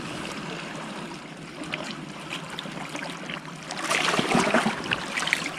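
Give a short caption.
Shallow seawater lapping and trickling among shore rocks.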